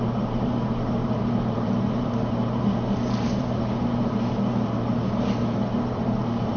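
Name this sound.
hum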